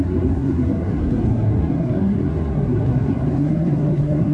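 Steady low rumble heard inside a Boeing 737-700's cabin as it is pushed back, with a low steady hum that grows stronger about halfway through.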